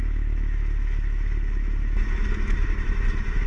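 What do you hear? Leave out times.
Harley-Davidson Ironhead XL1000's air-cooled V-twin engine running under way on the road, with wind rushing past. The engine note holds steady.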